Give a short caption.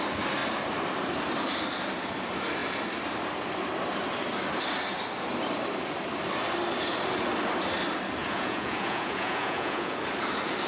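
Freight train of tank cars rolling past: a steady rumble and clatter of steel wheels over the rails and rail joints, with an occasional brief wheel squeal.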